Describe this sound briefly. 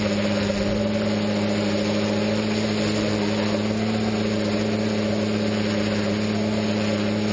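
Quadcopter's electric motors and propellers humming steadily, heard close up from the camera on the aircraft.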